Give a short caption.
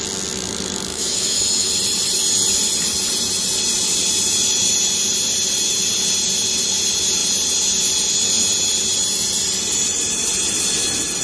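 Schwind Amaris excimer laser firing during a no-touch PRK ablation of the cornea.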